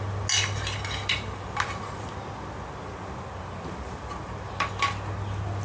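Small aluminium tin knocking on a hard tabletop, one sharp clatter just under half a second in, then a few lighter knocks and clicks as the tin and plastic bottles are handled.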